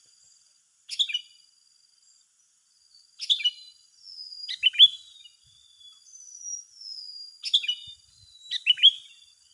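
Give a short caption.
Sooty-headed bulbuls calling in short bursts of chirps.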